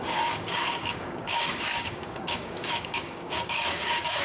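Hacksaw cutting through braided AN hose wrapped in tape and clamped in a vise, in a run of rasping back-and-forth strokes. The strokes start soft and grow louder after about a second and a half.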